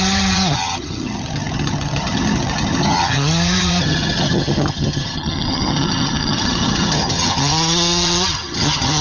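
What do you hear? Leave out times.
Two-stroke chainsaw running at full throttle, sawing into a thick tree trunk. Its pitch dips and wavers as the chain bites, and the engine falls back and revs up again a few times.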